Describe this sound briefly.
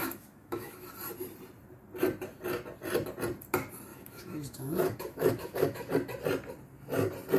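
Tailor's shears cutting through stretch lace net fabric on a table.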